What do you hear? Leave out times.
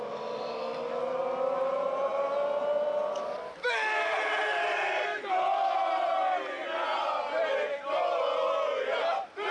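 Football team in a huddle chanting together in unison.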